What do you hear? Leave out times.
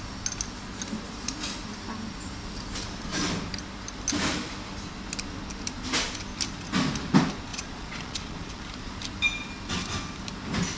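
Irregular metallic clinks, clicks and knocks of a stainless steel sanitary filter housing and its tri-clamp being handled, over a steady background hum.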